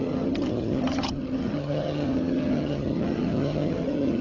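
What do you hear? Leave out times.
A Honda dirt bike's single-cylinder four-stroke engine is revved up and down over and over as the bike is ridden over rough ground.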